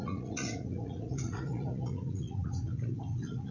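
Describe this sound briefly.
Scattered light clicks and taps of a metal utensil against the wok and plate as fried tofu pieces are lifted out, over a steady low hum.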